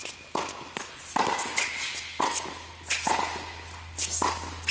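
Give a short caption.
Tennis rally on an indoor hard court: repeated sharp racket-on-ball strikes and ball bounces, with short squeaks of tennis shoes on the court surface between them.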